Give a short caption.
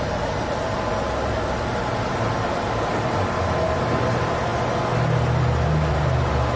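The 1980 Ford Landau's V8 engine idling steadily with the air conditioning switched on, a constant mechanical hum.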